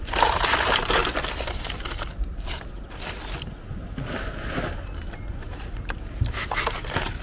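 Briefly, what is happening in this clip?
Damp seed-raising mix tipped from a plastic pot and spread by hand over a plastic seed-cell tray: a series of rustling, scraping pours.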